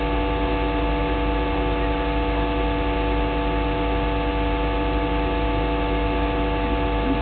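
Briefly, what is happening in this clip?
Steady electrical hum, several unchanging tones at once, with a few faint ticks here and there.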